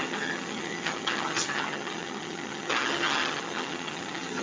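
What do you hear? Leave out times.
Heil Durapack 7000 automated side-loading garbage truck at work: diesel engine running, with a handful of short, sharp hisses and knocks from its air brakes and its hydraulic gripper arm handling a trash cart.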